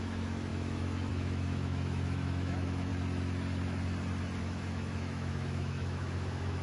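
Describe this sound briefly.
MAXIA MX-LI10T industrial immersion vegetable washer running: a steady low machine hum over a constant rush of water.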